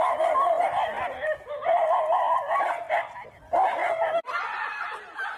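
A dog barking and yelping in quick, near-continuous strings, broken by short pauses about one and a half and three and a half seconds in: alarm barking at a life-size toy tiger. About four seconds in, the barking cuts off suddenly.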